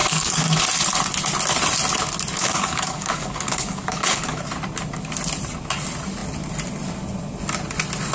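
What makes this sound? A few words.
plastic wrapper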